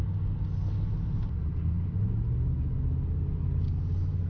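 Steady low rumble of a vehicle's engine and road noise, heard from inside the cab while driving. The engine note rises slightly about two seconds in.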